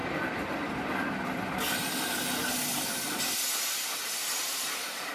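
Heritage train passing close by on the District line, led past by the Metropolitan Railway's Metro-Vick electric locomotive No. 12: a low rumble of wheels on rails, with a loud hiss starting about one and a half seconds in. The rumble drops away just after halfway as the locomotive goes by, and the hiss fades near the end.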